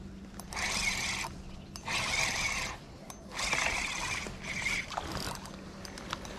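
Fishing reel being cranked in about five spurts of winding, each under a second long, retrieving a small hooked bass. A steady low hum runs underneath.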